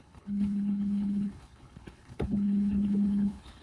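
Two low, steady buzzing tones, each about a second long and a second apart, with a short click just before the second one.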